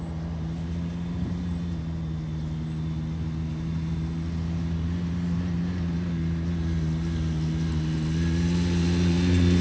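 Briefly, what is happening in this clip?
Small youth ATV engine running at a distance.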